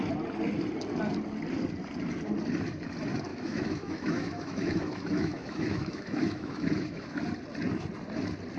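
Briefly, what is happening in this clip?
Curd being churned in a clay pot by a wooden churning stick spun back and forth with a rope (bilona churning): rhythmic sloshing and splashing as the curd is turned into buttermilk and butter.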